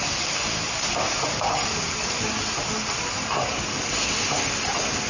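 Bacon slices sizzling in a hot frying pan as a steady hiss, with a few light clicks of metal tongs against the pan as the slices are turned over.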